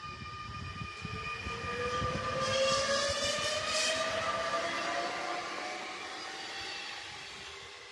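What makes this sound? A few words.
electric train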